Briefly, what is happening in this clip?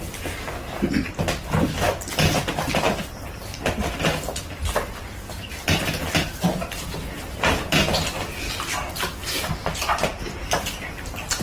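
Eating by hand: wet smacking and chewing, with fingers scooping and squashing curry-soaked rice and tapping against metal platters, in irregular short clicks and smacks.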